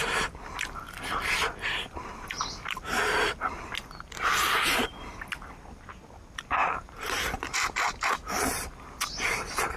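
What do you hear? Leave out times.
A person chewing and biting cooked chicken close to the microphone: irregular wet chews broken by sharp clicks at uneven intervals.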